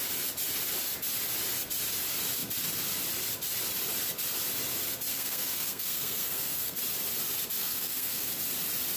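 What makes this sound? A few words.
spray gun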